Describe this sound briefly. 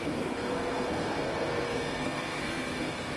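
Class 390 Pendolino electric train running slowly into the station, a steady whine over the rumble of its carriages, with wheels squealing on the curve.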